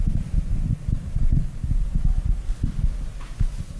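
Irregular low thumps over a low rumble, several a second and uneven.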